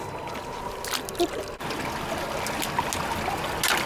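Water trickling and lapping around a small boat, with a few sharp clicks scattered through, the loudest near the end.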